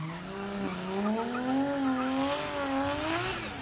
Drift race car, Donut
Close proximity, from idling pack, performance car starts, immediately executes a 1080-degree donut, and travels to distant first corner. Revs and squeals.
Stereo XY coincident pair, 44k1Hz@16-bit
Recorded at Hampton Downs Motorsport Park & Events Centre, Dec 3, 2022.
Event: Mad Mike's Summer Bash.